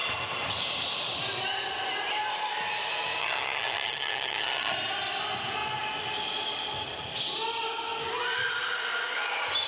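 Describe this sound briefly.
Live basketball game sounds in a large sports hall: a basketball bouncing on the court amid players' and spectators' voices, echoing in the hall.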